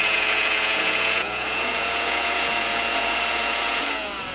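Indian mixer grinder (mixie) motor running, pulsing green chillies and shallots to a coarse paste without water. Near the end it is switched off and its whine falls away as the blade spins down.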